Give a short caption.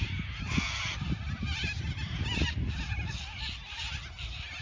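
A large flock of white cockatoos (corellas) calling together, a dense, continuous chorus of harsh screeches, with wind rumbling on the microphone.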